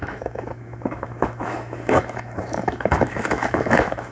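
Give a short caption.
Mail packaging being unwrapped by hand: irregular rustling and crinkling with a few sharp crackles and taps.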